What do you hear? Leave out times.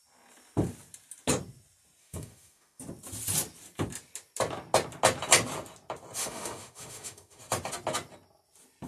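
Hand woodworking on a dory plank: a few scattered knocks.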